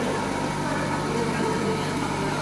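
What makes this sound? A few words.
filling machine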